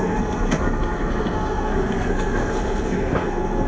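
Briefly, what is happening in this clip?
Brushed 550 electric motor and geared drivetrain of an HG P408 RC crawler running at a steady speed: a constant whine over a noisy rumble, with a few sharp clicks.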